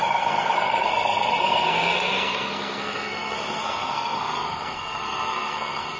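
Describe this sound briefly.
Radio-controlled MAN tipper truck model running: a loud, steady mechanical whine with a strong pitched tone starts suddenly.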